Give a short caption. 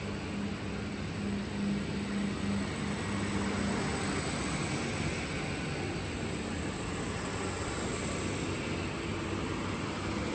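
Diesel train passing through a station.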